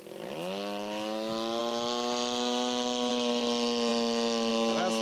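Radio-controlled Yak-54 model plane's twin-cylinder opposed (boxer) two-stroke petrol engine and propeller droning in flight overhead. The engine note climbs in pitch over the first second, then holds a steady high-pitched buzz.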